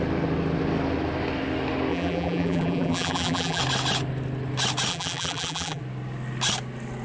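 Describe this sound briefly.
A steady engine drone.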